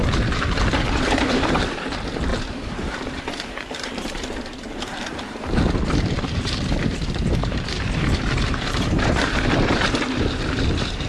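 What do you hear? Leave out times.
Wind buffeting the microphone of a mountain bike riding fast over rocky trail, with the bike's tyres and frame clattering over rock in sharp knocks.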